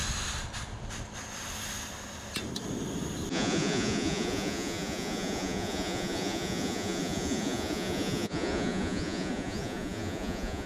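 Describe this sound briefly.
Wind buffeting the microphone outdoors, mixed with small clicks and knocks of metal camping gear being handled.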